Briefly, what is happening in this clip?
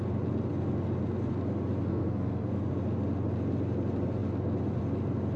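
Subaru WRX GC8's turbocharged flat-four engine and tyre noise while driving at a steady speed.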